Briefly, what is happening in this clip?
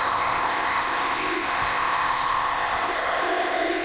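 Dremel Multi rotary tool running steadily with its bit against the brass boiler of a Mamod toy steam engine, cleaning dirt off the metal. A steady high whine whose pitch sags slightly as the bit is pressed on.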